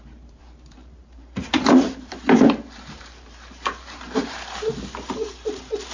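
Plastic wastebasket knocking and scraping as a cat climbs into it and rummages: a few loud knocks about two seconds in, then a run of lighter, quicker knocks and rubbing.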